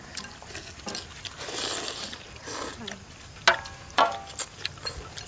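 Soup being ladled from a large metal wok into bowls, with soft liquid sounds and two sharp clinks of the metal ladle on the wok about two thirds of the way through.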